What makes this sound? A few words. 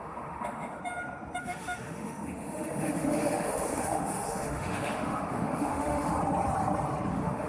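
light rail train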